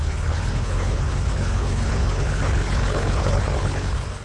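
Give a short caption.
Cessna 180's six-cylinder Continental O-520 piston engine and propeller, just started.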